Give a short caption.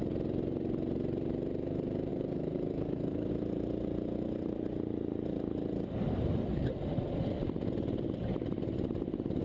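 Rental go-kart engine heard from on board, revving up and down as the kart laps the track.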